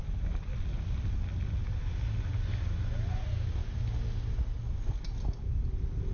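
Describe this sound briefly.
Heavy wind buffeting on the microphone and a steady rumble from riding a bicycle fast down a steep street, with a few short clicks along the way.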